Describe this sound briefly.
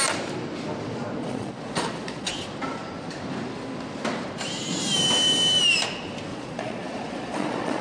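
Handheld power screwdriver running in three whirring bursts while driving fasteners on a motorcycle.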